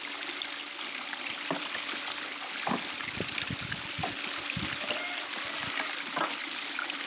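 Robotic pool cleaner's blue floating power cable being wound by hand onto its caddy cart: scattered light taps and knocks, three of them sharper, over a steady rushing background.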